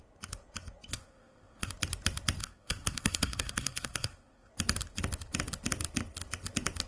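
Keystrokes on a small mechanical keypad with ZealPC Zealios 67g tactile switches: a few single presses, then quick runs of typing, with a short pause near the middle.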